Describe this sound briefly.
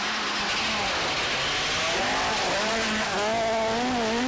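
Rally car engines running flat out on a gravel forest stage, the pitch rising and falling as the drivers rev and change gear, over a rush of tyre and gravel noise.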